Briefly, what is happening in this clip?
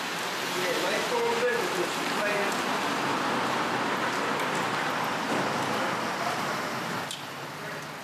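Outdoor city street noise.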